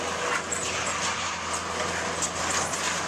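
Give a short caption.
Bobcat 753 skid-steer loader's diesel engine running steadily under load as it tears into a wooden shed, with scattered cracks and knocks of splintering wood and corrugated sheet metal being pushed about.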